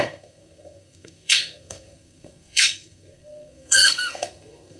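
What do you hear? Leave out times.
Rubber squeaky dog toys being squeaked: a few scattered squeaks and soft knocks and rustles of handling.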